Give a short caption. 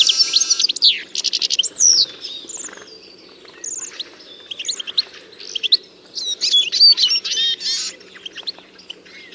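Small songbirds singing.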